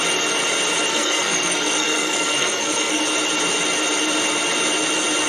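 Metal lathe running under power feed, its tool taking a fixed-depth cut along a long metal bar held out from the chuck without tail support. The sound is a steady, even cutting noise that does not change.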